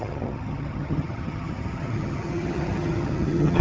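Street traffic: a low rumble with a steady vehicle engine hum that comes in about halfway and grows a little louder.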